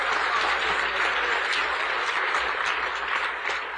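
Audience applauding: a steady spread of clapping that tails off near the end.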